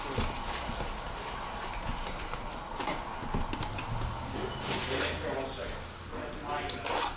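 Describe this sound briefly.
Plastic wrapping on a baseball card box being torn and crinkled by hand, with scattered sharp crackles and light taps of cardboard packaging.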